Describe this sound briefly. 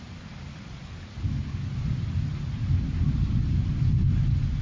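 A thunder rumble over steady rain.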